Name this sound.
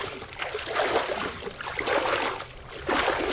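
water splashing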